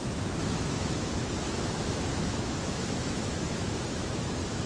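Steady rushing noise of ocean surf breaking on a beach, an even wash with no separate strokes.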